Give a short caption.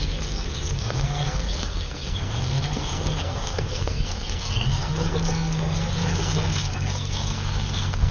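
Several baby rabbits nibbling and chewing an apple.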